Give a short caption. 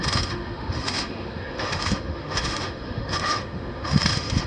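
Stick welding on steel tube.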